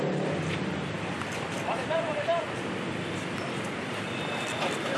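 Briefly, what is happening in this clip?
Indistinct chatter from a group of people outdoors over steady, loud traffic noise.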